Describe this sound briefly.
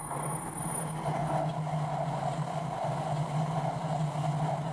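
E5 series Shinkansen train running past.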